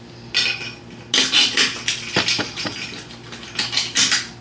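Small metal tools clinking and rattling against each other and the workbench in several short bursts.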